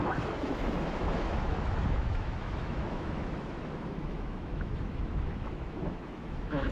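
Whitewater rapids rushing in a steady roar, with wind buffeting the microphone. A voice calls out briefly near the end.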